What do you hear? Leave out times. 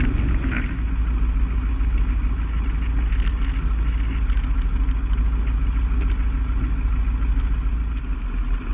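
Single-engine light aircraft's piston engine and propeller running at low power, heard from inside the cockpit during the landing rollout and taxi, a steady low rumble.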